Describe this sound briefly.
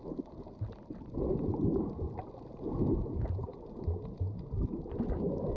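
Muffled underwater sound of a submerged camera: water surging and gurgling against the housing in low, irregular swells as the snorkeler swims.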